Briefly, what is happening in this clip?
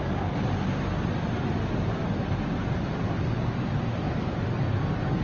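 Jingda JR-1531 flexo label printing machine running, a steady even machine noise as its rollers feed the printed label tape.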